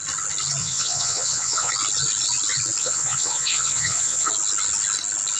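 Steady rush of running water, with a constant high-pitched insect buzz over it.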